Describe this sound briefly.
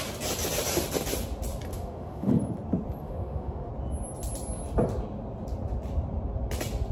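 Steady low rumble of a vehicle on the move, with a few sharp knocks and short bursts of hiss.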